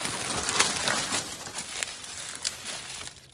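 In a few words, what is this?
footsteps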